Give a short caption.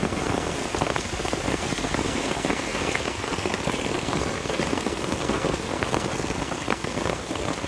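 Torrential black-rainstorm rain pouring onto the street and beating on an umbrella overhead.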